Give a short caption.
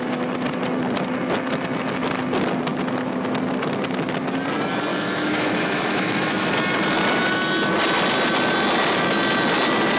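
Supercharged speedboat engine running hard on the water, its pitch stepping up several times as it gains speed. Wind buffets the microphone.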